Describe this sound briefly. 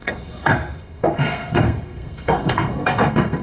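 Metal clinks and knocks of a car's drive axle and suspension parts being handled and set into place: a dozen or so irregular sharp strikes.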